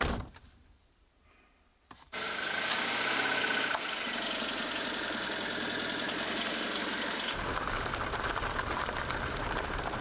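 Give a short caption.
A car door thuds shut.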